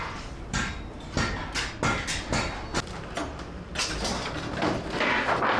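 Thin metal sheet clattering and rustling as it is handled and unrolled over a plastic tarp, with scattered knocks and a louder scraping stretch about four and a half seconds in.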